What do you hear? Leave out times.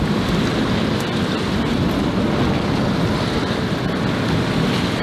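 Wind buffeting the microphone in a steady low rumble, over the wash of choppy water.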